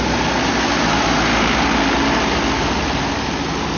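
Mitsubishi Fuso truck's diesel engine running as it passes close and drives away, with tyres hissing on the wet road.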